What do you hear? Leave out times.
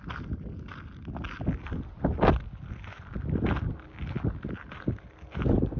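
Footsteps crunching on a gravel trail at a steady walking pace, with wind rumbling and buffeting the microphone in gusts.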